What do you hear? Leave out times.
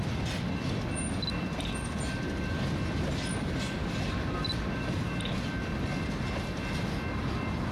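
Freight train of tank cars rolling past: a steady rumble of steel wheels on rail, with scattered clicks as the wheels cross rail joints. Faint high steady squeal from the wheels sits above the rumble.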